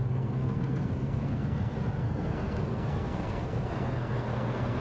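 A car being driven, heard from inside the cabin: a steady low engine hum with road and tyre noise.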